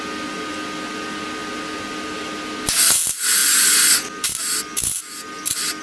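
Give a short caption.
MIG welder arc crackling in short bursts.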